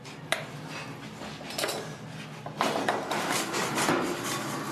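Sharp metal clanks and knocks, about four distinct ones and then a denser clatter in the last two seconds, from a steel mould on a press being handled, over a steady low hum.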